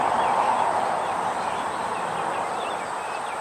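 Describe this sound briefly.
Outdoor ambience: an even hiss that slowly swells and fades, with a faint steady high tone and scattered faint short high chirps.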